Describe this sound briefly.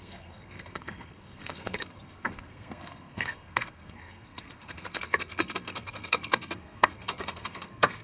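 Slate pencil pieces crunching and cracking as a stone block is pressed and rubbed over them on a stone slab, grinding them to grit.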